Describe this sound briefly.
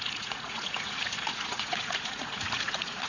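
Steady trickle of water into a shallow dog pool, with small scattered splashes as a sheltie puppy steps into the water and wades through it.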